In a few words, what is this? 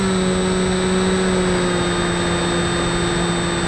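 model plane motor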